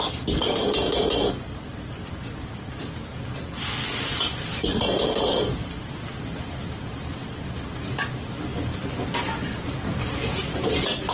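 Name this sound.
wok ladle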